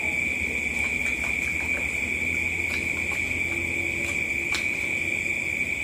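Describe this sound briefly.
A steady high-pitched insect trill, like crickets, running without a break. A few faint clicks of eating by hand sit under it.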